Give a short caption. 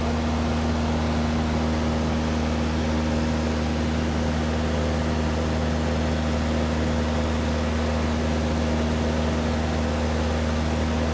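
Cessna 172's piston engine and propeller running steadily in flight, heard from inside the cabin as an even, unchanging drone.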